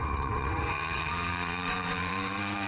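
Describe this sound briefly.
Mazda RX-7 FD3S's twin-turbo 13B rotary engine at full track speed, heard inside the cabin.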